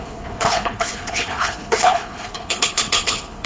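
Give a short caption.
Metal utensil scraping and knocking against a metal container and a stainless-steel stand-mixer bowl as pastry cream is spooned in: scattered clinks.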